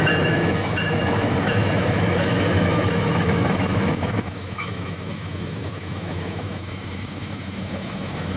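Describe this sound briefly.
A train rolling past at close range: the steady rumble and rattle of its cars on the rails.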